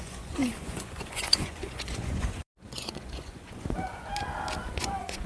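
A rooster crows once, a call a little over a second long, about four seconds in. Earlier there are a few sharp clicks and a brief child's voice.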